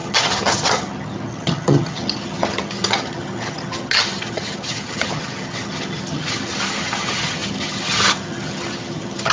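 Bubble-wrap packaging round a replacement laptop keyboard being handled, with irregular crinkling and crackling rustles, the loudest near the end.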